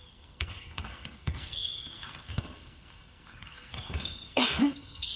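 Handballs bouncing and slapping into hands on a wooden sports-hall floor, with short sneaker squeaks, echoing in a large hall. A single louder, noisy burst comes about four and a half seconds in.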